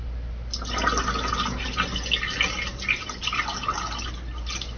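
Purified water poured from a plastic graduated cylinder into a funnel, trickling and splashing down into the CO2 laser's coolant tank as the water-cooling system is topped up. The pouring starts about a second in and dies away near the end.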